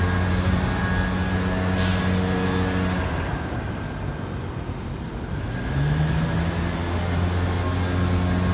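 An engine running with a steady low hum that fades somewhat in the middle and rises in pitch about five and a half seconds in. A short hiss comes about one and a half seconds in.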